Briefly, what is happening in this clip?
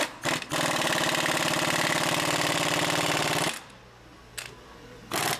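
Pneumatic impact wrench running nuts down on the bonnet studs of a 4-inch mud gate valve.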